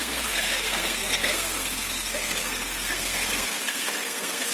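Meat and onions sizzling and frying in hot oil in a large plov cauldron (kazan), stirred with a long metal skimmer.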